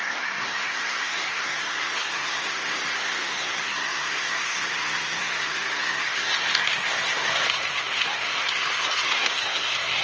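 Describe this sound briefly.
HO scale model ore train running past: the cars' metal wheels click and clatter rapidly over the track.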